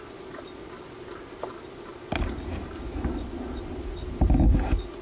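Handling noise: low rumbling and a few soft thumps from about two seconds in, loudest near the end, as a hand moves over and covers a small solar-powered dancing pumpkin toy on the bench.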